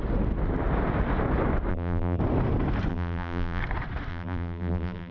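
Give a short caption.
Wind buffeting the action camera's microphone as a mountain bike is ridden fast on a dirt trail, with tyre noise and scattered clicks and rattles from the bike over rough ground.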